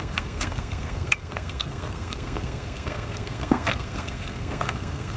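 Scattered light clicks and taps of metal tongs and a wooden skewer against grilled snail shells as the snail meat is picked out, over a steady faint background hiss.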